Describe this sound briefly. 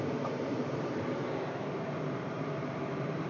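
A fan running with a steady, unchanging hum.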